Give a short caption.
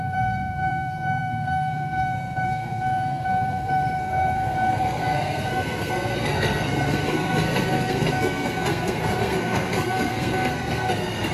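JR 205 series electric commuter train passing close by, its wheels clattering over the rail joints with a steady rumble.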